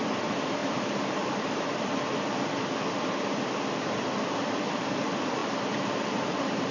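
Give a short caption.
Laser engraving machine running through an engraving pass, a steady, even whir with no distinct clicks or rhythm.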